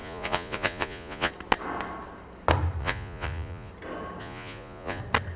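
Hands working a ball of dough, with glass bangles clicking together in quick irregular ticks, and a few soft thuds as the dough is pressed down onto a stone countertop about two and a half seconds in and near the end.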